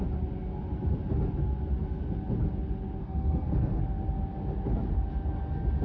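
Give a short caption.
Running sound of a JR E233-6000 series electric commuter train heard from inside the passenger car: a steady rumble of wheels on rail with a faint steady whine.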